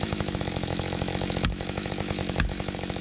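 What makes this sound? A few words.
chainsaw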